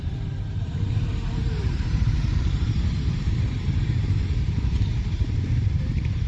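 A group of motorcycles riding slowly past at close range, their engines giving a steady low rumble that grows louder about half a second in as the nearest bikes go by.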